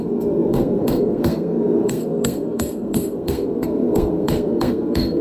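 Hand hammer striking red-hot steel on an anvil in a steady rhythm of about three blows a second, each blow a sharp metallic strike with a short ring. A steady rushing noise runs underneath.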